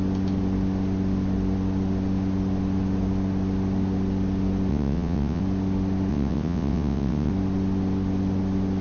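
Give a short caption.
Steady low electrical hum with a few scattered clicks.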